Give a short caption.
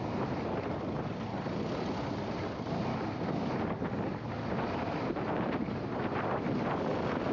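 A motor vehicle running steadily, with heavy wind buffeting the microphone.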